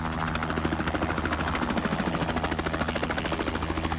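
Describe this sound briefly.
Battery-electric modified Robinson R44 helicopter with its rotors beating loudly as it powers up and lifts off into a low hover.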